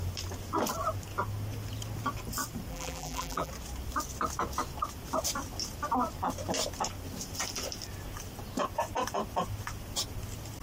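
Chickens clucking faintly off-camera in scattered short calls, with a quick run of clucks about eight and a half seconds in.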